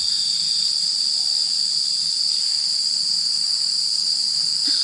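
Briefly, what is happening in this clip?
Night insect chorus: crickets and other insects trilling steadily in several high-pitched layers.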